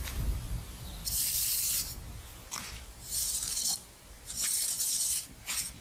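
Machete blade scraping and digging into dry sandy soil: four short rasping scrapes, roughly one a second.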